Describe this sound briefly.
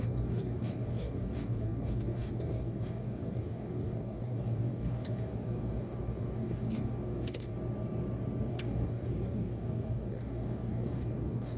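Hand ratchet clicking in quick runs of strokes as it turns an engine bolt, over a steady low hum.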